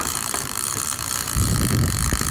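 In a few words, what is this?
fishing reel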